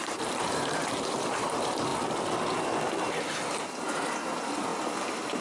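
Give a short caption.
Newly installed Frigidaire Gallery dishwasher running a cycle, water rushing steadily inside the tub, with a few light clicks.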